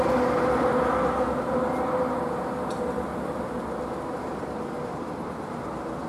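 Truck-mounted crane running: a steady mechanical hum with a held whine, gradually fading.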